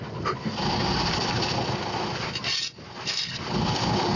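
Rubbing and scraping as a gloved hand works a bar of laundry soap into a leaking hole in a car's fuel tank from underneath, over a steady mechanical hum. The sound drops out briefly about three seconds in.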